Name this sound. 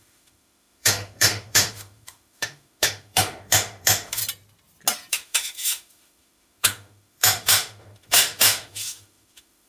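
mallet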